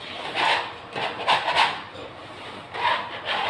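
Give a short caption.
Old wallpaper backing being torn and peeled off a wall by hand, in several short rasping rips.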